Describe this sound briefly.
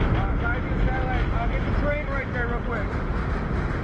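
Loud, steady rumbling street noise beneath Chicago's steel elevated 'L' tracks, with traffic and trains running.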